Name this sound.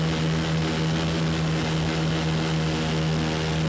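aircraft engine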